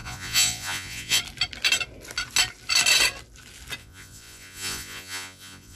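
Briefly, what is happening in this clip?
Plastic cheese wrapper crinkling as it is pulled open, with a knife clinking on a ceramic plate.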